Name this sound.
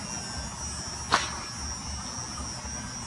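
hum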